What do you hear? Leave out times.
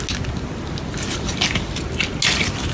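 Glitter slime squeezed and kneaded in the hands, giving irregular clusters of sharp sticky clicks and small pops.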